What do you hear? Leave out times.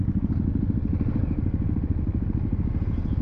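Motorcycle engine running steadily while riding, its exhaust pulses close and even.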